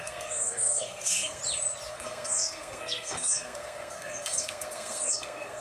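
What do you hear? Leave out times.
Songbird chirps playing from a bird video through a tablet's speaker.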